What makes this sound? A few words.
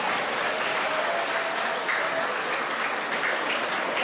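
applause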